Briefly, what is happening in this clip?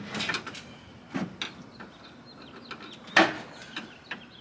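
Knocks and scraping as a heavy Harley-Davidson Road Glide's rear end is lifted and shifted sideways across a pickup truck's bed liner.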